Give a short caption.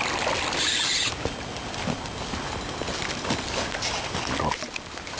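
Water sloshing and splashing at the bank as a hooked carp is played close in.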